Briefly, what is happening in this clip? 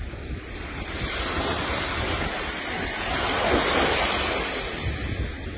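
Surf washing up on a sandy beach, swelling and easing as waves break, with wind buffeting the microphone as a low rumble.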